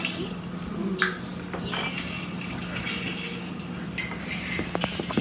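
Bowls and utensils handled on a table: light knocks and scrapes, a rushing noise about four seconds in, and a few sharp clicks near the end, over a steady low hum.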